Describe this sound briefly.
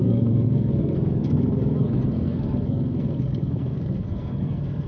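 Traffic idling at a standstill: the low, steady hum of motor scooter and car engines heard from inside a car.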